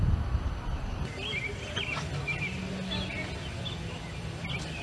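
Birds chirping faintly in short repeated calls over low outdoor background noise.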